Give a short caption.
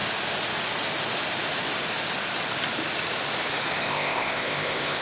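Heavy rain pouring steadily onto gardens and shed roofs, a dense even hiss.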